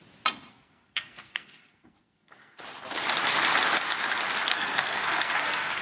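A few sharp clicks and taps, then a snooker crowd applauding for about three and a half seconds before the clapping stops abruptly.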